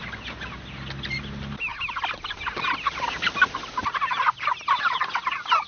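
A flock of six-week-old Cornish cross meat chickens clucking and peeping, many short high calls overlapping. The calls start about one and a half seconds in, after a low steady hum.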